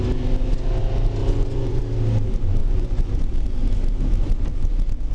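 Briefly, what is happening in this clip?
A vehicle's engine and road noise heard from inside the cab while driving: a loud steady low rumble, with the engine note rising and falling as the vehicle speeds up and slows.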